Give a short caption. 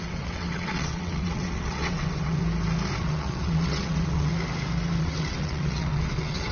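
Stick (MMA) arc welding on thin car-body sheet metal: the arc crackles and sizzles steadily, with a few sharper pops, over a constant low hum.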